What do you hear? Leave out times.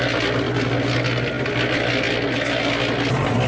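Small electric motor of a miniature cement mixer running, turning its drum of wet cement.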